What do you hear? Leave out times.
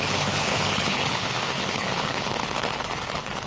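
Heavy rain pouring steadily, with a dense, close patter of drops striking an umbrella overhead.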